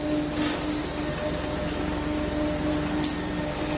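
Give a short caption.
A Frech 21-roll sheet-metal straightener (leveler) running, its 31 kW drive making a steady hum with one constant tone, with a few faint clicks over the run.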